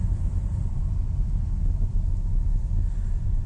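Steady low rumble of a car driving along a road, heard from inside the cabin: engine and road noise.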